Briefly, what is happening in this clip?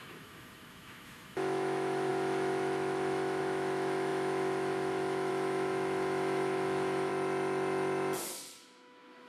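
Two sharp knocks.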